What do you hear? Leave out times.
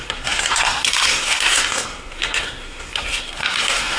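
Foil-wrapped mini candy bars crinkling and clattering as plastic toy construction vehicles are pushed through them by hand, with many small plastic clicks and knocks.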